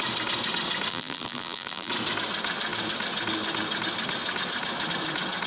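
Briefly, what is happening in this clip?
Model single-cylinder horizontal steam engine running at speed, with a fast, even beat of exhaust puffs over a steady hiss.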